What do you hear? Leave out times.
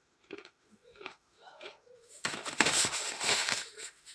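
Slate pencil being chewed with the mouth closed: scattered sharp crunches and clicks.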